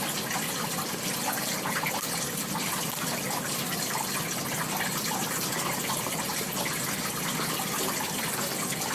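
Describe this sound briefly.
African grey parrot chewing a plastic pen with its beak: scattered small clicks and cracks over a steady hiss, with a few sharper snaps now and then.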